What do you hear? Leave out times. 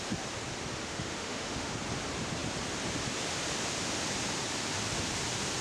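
Tropical-storm winds rushing through the leaves of the tree canopy, a steady dense hiss with little rise and fall.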